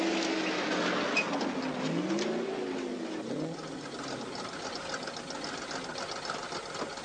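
Soviet GAZ truck engine running as the truck pulls up, its pitch dipping and rising about one and a half to two and a half seconds in, then settling to a quieter idle with a light, regular ticking.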